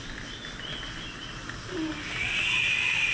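Pot of soup bubbling faintly on the stove, with a drawn-out animal call starting in the background about two and a half seconds in.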